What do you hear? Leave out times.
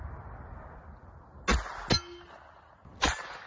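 Pistol shots fired at steel plate targets.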